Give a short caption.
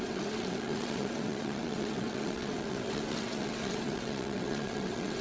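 Blower fans of an inflatable Christmas train running with a steady motor hum as the train fills with air.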